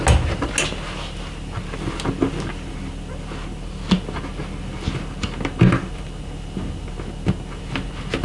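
A plastic keg and its plastic spigot being handled while the spigot is screwed into place: a few scattered light knocks and clicks, the loudest about five and a half seconds in.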